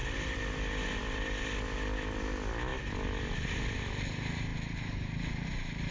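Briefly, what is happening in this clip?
Single-cylinder four-stroke trail bike engine running under way, first holding a steady note.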